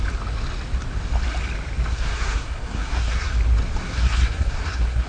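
Kayak paddle strokes splashing into lake water, alternating sides about once a second. A steady low rumble of wind on the camera microphone runs under them.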